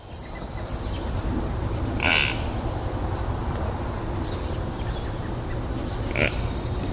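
Outdoor ambience fading in: birds chirping high and thin, with two short calls about two and a half and six and a half seconds in, over a steady low rumble.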